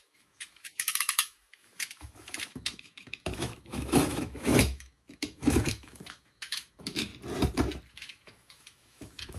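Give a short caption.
Packaging being opened and handled by hand: irregular rustling, scraping and light knocks of plastic and cardboard.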